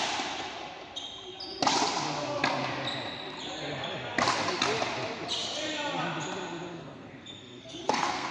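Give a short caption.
Frontenis rally.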